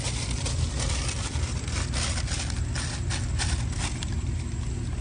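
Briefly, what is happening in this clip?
A small plastic bag of pickle crinkles in short, scattered crackles as it is squeezed out by hand, over a steady low rumble.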